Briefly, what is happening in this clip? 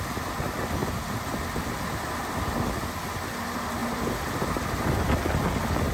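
John Deere 4850 tractor's diesel engine running steadily while its grain cart auger unloads corn into a semi trailer, with wind rumbling on the microphone.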